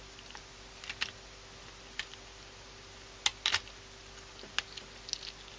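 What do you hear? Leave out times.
Kitchen scissors snipping out a fish's gills: a scattering of short, sharp clicks.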